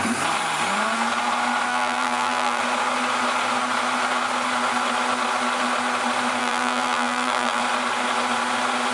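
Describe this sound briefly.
Countertop juice blender motor running steadily at high speed, beating egg yolks, vinegar and oil into mayonnaise.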